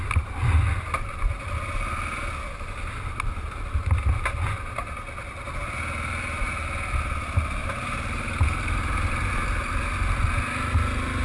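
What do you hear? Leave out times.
Motorcycle engine running at low speed over a rough dirt track, with irregular thumps and knocks as it rides over bumps.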